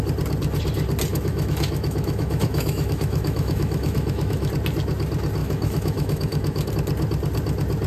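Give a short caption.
Fishing boat's engine running steadily at sea, a loud low hum with a fine rapid throb, with a few sharp clicks or knocks here and there.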